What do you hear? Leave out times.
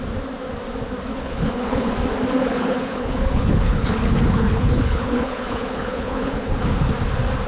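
Honeybees buzzing in a steady hum over an opened hive as a brood frame is lifted out.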